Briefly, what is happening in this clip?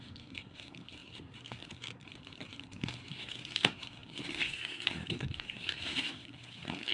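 Shiny metallic foil gift wrap crinkling and crackling as it is pulled open by hand.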